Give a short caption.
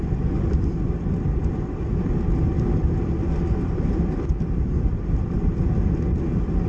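Steady rush of wind and road noise from a racing bicycle at speed: tyres on pavement and drivetrain whir under wind buffeting the microphone.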